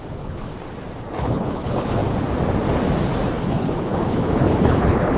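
Ocean surf washing in: a lull, then a wave swelling up about a second in and holding.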